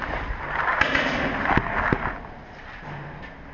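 A few scattered paintball marker shots, sharp pops, mostly in the first half, with the last second or so quieter.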